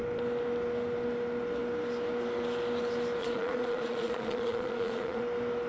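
Steady machine drone with a constant mid-pitched whine over an even rush of noise, from aircraft ground power equipment running beside a parked military transport plane whose propeller engines are shut down.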